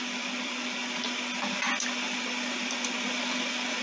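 A steady low electrical hum and hiss of background noise, with a few light clicks scattered through it, typical of mouse clicks while a computer is operated.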